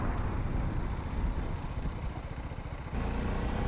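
BMW G310GS single-cylinder engine running while riding at road speed, mixed with heavy wind rush on the microphone. A little after three seconds the wind noise drops away abruptly and the engine's steady hum comes through clearly.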